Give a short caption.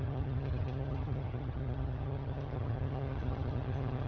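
Steady low drone of a bus's engine and road rumble heard from inside the cabin as it cruises at an even speed, with a few constant hum tones over the rumble.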